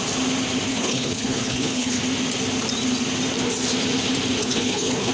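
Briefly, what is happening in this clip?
Vertical three-side-seal sachet packing machine running: a steady mechanical hum with regular ticks as it cycles through its filling and sealing strokes.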